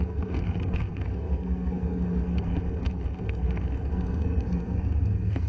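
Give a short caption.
Honda motor scooter riding along, its engine and road noise mixed with heavy wind rumble on a low-mounted camera.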